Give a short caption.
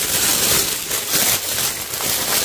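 Thin clear plastic produce bag crinkling and rustling as it is pulled open and the bok choy is drawn out of it.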